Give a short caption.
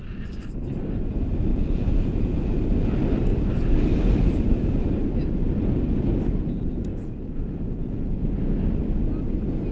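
Wind rushing over a selfie-stick action camera's microphone in flight under a paraglider: a steady, loud, low rumble from the airflow of the glide.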